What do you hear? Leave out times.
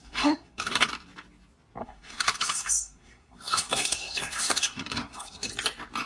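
Ice being crunched and chewed close to the microphone: a dense run of irregular sharp crunches and crackles, with brief pauses between mouthfuls.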